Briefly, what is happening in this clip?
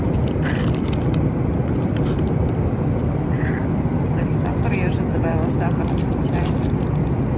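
Steady airliner cabin drone of engine and air noise in flight, with plastic food wrappers crinkling now and then as they are handled.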